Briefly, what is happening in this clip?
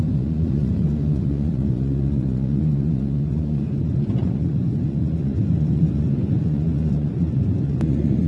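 Jet airliner's engines at takeoff thrust, heard inside the cabin from a window seat over the wing: a loud, steady, deep roar through the takeoff roll and climb-out after liftoff.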